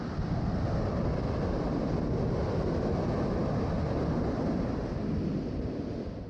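Surf breaking and washing up a sandy beach, mixed with wind buffeting the microphone: a steady rushing noise that cuts off abruptly at the very end.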